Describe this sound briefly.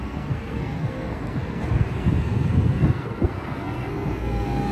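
Street traffic noise.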